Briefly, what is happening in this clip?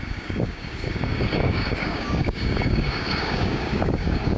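Avro Vulcan XH558's four Olympus turbojets on a low pass: a loud, steady, rough jet rumble.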